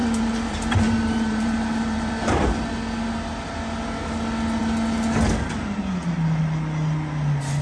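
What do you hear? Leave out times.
Mack Granite garbage truck's diesel engine held at raised revs while the McNeilus rear loader's hydraulic packer blade compacts the load, with several sharp knocks from the packing mechanism.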